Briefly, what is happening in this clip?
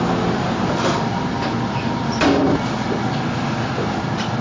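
Soybean curds and whey poured and splashing into a cloth-lined wooden tofu press mould, over steady background noise.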